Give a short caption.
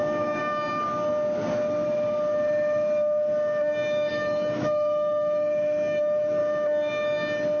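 High-speed CNC router spindle (5 hp automatic-tool-change spindle) running with a steady high-pitched whine while its cutter mills a plastic foot orthotic.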